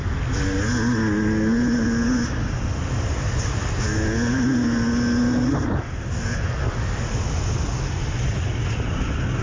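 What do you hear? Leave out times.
Dirt bike engine running at high speed, revving up and down repeatedly as it shifts and the throttle is rolled off and on, with a few brief drops where the throttle is closed.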